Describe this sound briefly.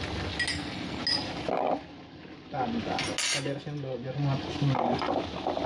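Metal kitchenware clinking and knocking: utensils and cookware handled around an aluminium wok, with several separate sharp clinks, a few of them ringing briefly.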